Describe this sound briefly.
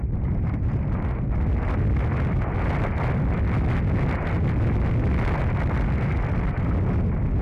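Wind buffeting a helmet-camera microphone and a RAM AM.TWO downhill mountain bike rattling and knocking over a rocky trail at speed.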